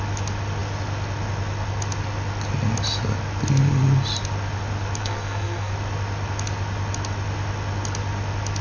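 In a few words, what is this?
computer mouse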